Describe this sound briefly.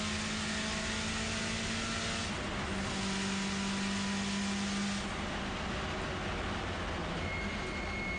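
Turbocharged 2.0-litre four-cylinder engine of a Mitsubishi Lancer Evolution X race car, heard from inside the cabin under hard acceleration.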